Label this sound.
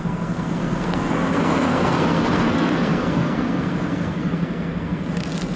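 noise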